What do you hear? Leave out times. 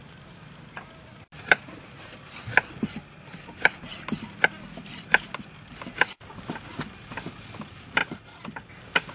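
Meat cleaver chopping raw pork belly on a thick round wooden chopping block.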